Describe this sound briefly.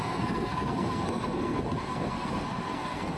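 Fire engine's diesel engine rumbling as the pumper passes close by, with a steady whine above the rumble.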